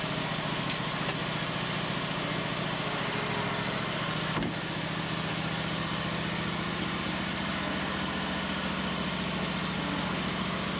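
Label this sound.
mower engine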